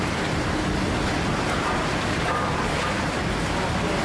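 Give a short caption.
Steady hiss and rumble of the 1858 Hawthorn steam beam engine running, an even noise that holds level throughout.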